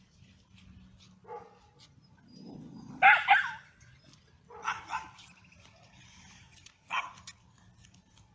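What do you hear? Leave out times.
Scottish terrier barking off and on: a few short barks.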